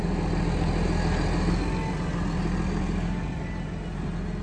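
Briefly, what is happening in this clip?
Tractor diesel engine running steadily close by as the tractor rolls slowly over fresh crushed rotten rock, compacting it.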